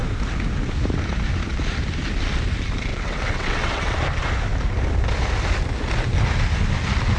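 Wind buffeting the camera microphone, a steady loud rush with a deep rumble underneath, as from moving fast on skis.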